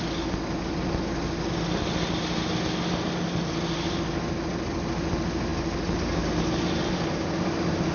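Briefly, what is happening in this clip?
Ford GPA's four-cylinder flathead engine running at a steady idle, a constant drone.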